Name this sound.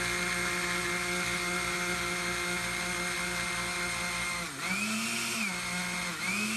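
blender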